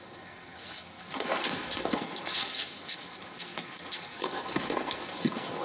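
Tennis rally on an indoor hard court: a string of sharp racket hits on the ball mixed with players' shoes scuffing and squeaking. Near the end the crowd breaks into cheering and applause as the point ends.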